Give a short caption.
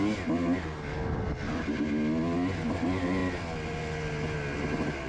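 Yamaha YZ250 two-stroke dirt bike engine revving under throttle, its pitch rising and falling several times.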